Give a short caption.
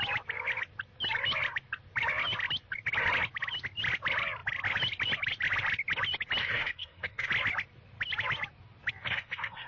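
Quail calling: a fast, nearly unbroken run of short, repeated calls, several overlapping.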